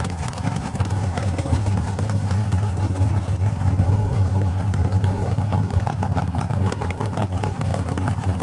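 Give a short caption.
Pontiac Fiero dragster's engine running at a steady idle, with no revving.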